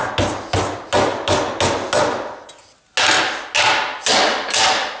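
Mallet repeatedly striking a thin sheet-metal saddle strainer plate to round it out and take out its ridges, each blow with a short metallic ring. A quick run of about seven blows, a brief pause just before halfway, then four or five more.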